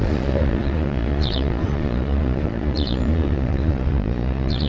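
Low steady rumble of a departing Metro-North M7A electric train pulling away into the distance. A bird chirps three times over it, in short high calls about a second and a half apart.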